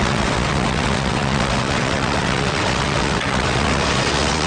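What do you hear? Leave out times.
City street traffic: a steady low hum of vehicle engines running close by, with two short sharp clicks.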